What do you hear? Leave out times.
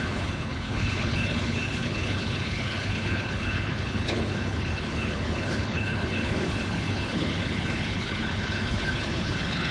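Double-stack container freight train rolling past: a steady rumble of steel wheels on the rails.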